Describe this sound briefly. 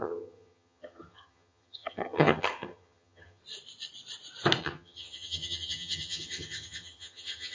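Scattered sharp clicks and knocks of tools and board being handled during soldering work on a circuit board.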